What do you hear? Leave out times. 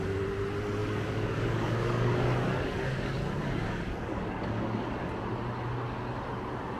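Busy city road traffic.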